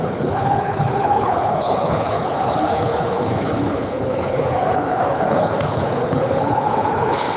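Indistinct voices echoing around a large gymnasium, with a few scattered knocks of a basketball bouncing on the hardwood floor.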